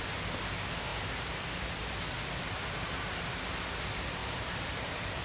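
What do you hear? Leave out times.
Steady outdoor ambience: a low rumble under a high, thin buzz of insects that pulses evenly throughout.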